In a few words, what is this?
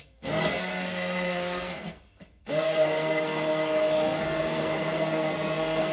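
blender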